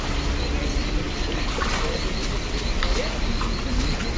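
Birds calling outdoors, among them a low dove-like cooing note, over a steady low rumble.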